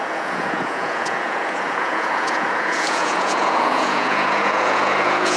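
A road vehicle on the street, its engine and tyre noise slowly growing louder as it approaches.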